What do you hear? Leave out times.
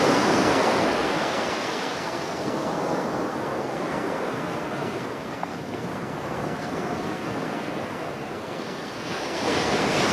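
Ocean surf breaking on a beach, waves surging in and washing back several times.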